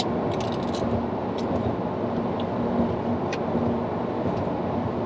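Steady road and engine noise inside a moving car's cabin, with a low steady hum and a few faint clicks.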